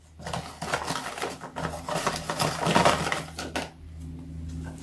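Folded paper slips rustling and crackling in a box as a hand rummages through them to draw one. It is a quick flurry of light crackles that stops about four seconds in.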